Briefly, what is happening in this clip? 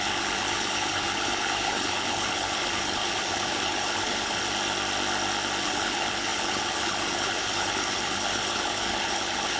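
Ryobi 18V cordless tyre inflator's compressor running steadily as it pumps up a car tyre, a constant unchanging motor-and-pump drone.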